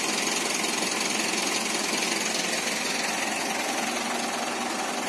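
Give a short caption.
A 2012 Mitsubishi Pajero Sport Dakar's diesel engine idling with a steady rough clatter, the noise it makes before it reaches working temperature.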